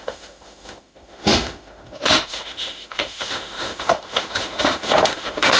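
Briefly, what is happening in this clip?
A cardboard Funko Pop box being opened and the vinyl figure worked out of its plastic insert: crinkling plastic, rustling and clicking cardboard.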